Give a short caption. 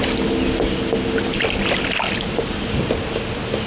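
Kayak paddling: a double-bladed paddle dipping and splashing.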